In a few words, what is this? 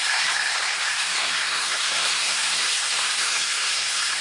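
frying fish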